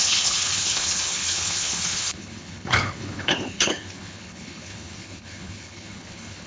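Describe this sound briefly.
Sliced onions frying in hot oil.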